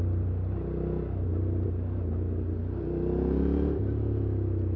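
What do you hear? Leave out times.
Honda NC750X's 745 cc parallel-twin engine through its stock exhaust, heard from the rider's seat while riding, its pitch rising and falling as the throttle is opened and eased off.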